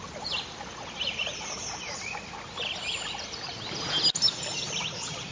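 Small birds chirping in short, repeated bursts over faint outdoor background noise, with one sharp click about four seconds in.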